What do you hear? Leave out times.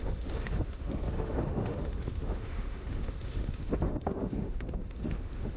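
Dartmoor Primal 29er hardtail mountain bike riding fast down a dirt trail: tyres rolling over packed dirt and leaves, and the bike rattling and knocking over bumps, with wind noise on the microphone.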